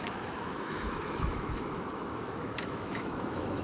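Steady rushing of river current around rocks, with wind buffeting the microphone around a second in. A few short faint splashes come from a hooked catfish thrashing at the surface.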